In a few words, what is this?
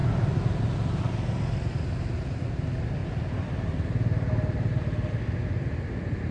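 vehicle engine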